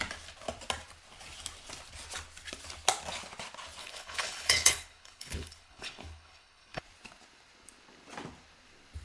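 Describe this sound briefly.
A cardboard trading-card blaster box being opened by hand, with its foil-wrapped packs taken out and set down on the table: scattered taps and knocks with short bursts of wrapper crinkle.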